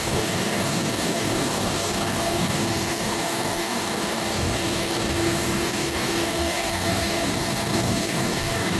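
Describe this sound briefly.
Handheld air blower switched on and running steadily with a constant whine, blowing dust out of a car's interior.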